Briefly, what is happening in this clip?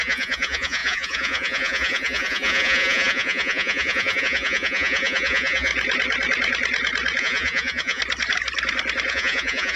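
Small electric motor of a miniature model chaff cutter running steadily with a high whine, driving its flywheel cutter as grass is fed in.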